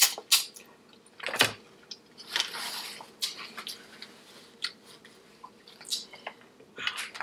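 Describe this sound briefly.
Close-miked eating of a sauce-covered seafood boil.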